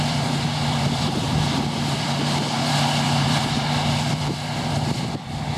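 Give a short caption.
New Holland CX8040 combine harvester running steadily while harvesting wheat: a constant low diesel engine hum under the rushing noise of its threshing machinery.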